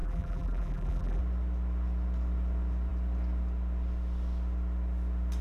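Steady, loud, low electrical hum with a buzzing stack of overtones, unchanging throughout.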